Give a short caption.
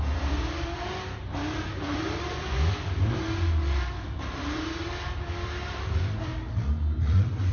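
Car engines revving and accelerating, their pitch climbing and falling several times.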